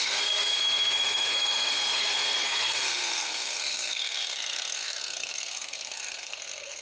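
Makita DGA505 cordless angle grinder fitted with a homemade wall-chasing disc (an old diamond concrete disc with its segments bent outward), switched on and running free at full speed with a steady high whine. About three seconds in it is released and coasts down, the whine falling as it slows. It runs without vibration.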